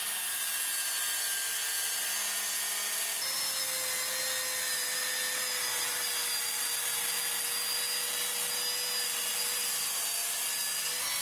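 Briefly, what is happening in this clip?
Cordless plunge-cut track saws, a Metabo KT 18 LTX 66 BL and a HiKOKI 36 V, running one after the other as they rip a strip off 45 mm framing timber along a guide rail. The motor whine and blade noise hold steady under load, shifting in pitch a few times.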